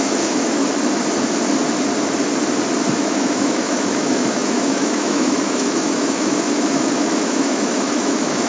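Game-drive vehicle's engine idling steadily, with an even hiss over it.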